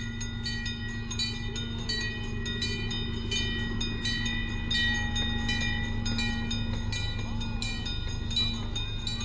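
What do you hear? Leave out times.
Railroad crossing bell dinging rapidly and evenly while a train runs through the crossing, its low rumble underneath.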